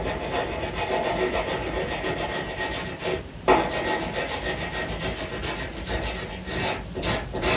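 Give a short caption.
Pastel pencil scratching faintly on pastel mat paper: a steady stretch of rubbing strokes.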